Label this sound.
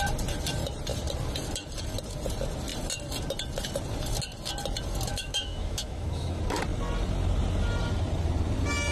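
ladle and tin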